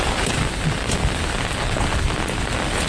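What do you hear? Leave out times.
Rain falling on open floodwater: a faint, steady hiss with a few sharper ticks of single drops.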